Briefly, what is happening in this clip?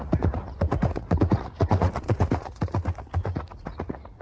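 Horse hooves galloping.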